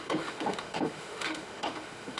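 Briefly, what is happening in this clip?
Singer 15K treadle sewing machine stitching slowly while darning a sock.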